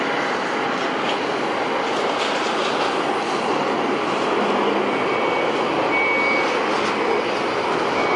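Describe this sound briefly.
Steady jet noise from the Rolls-Royce Trent XWB engines of a Japan Airlines Airbus A350-900 landing and rolling out.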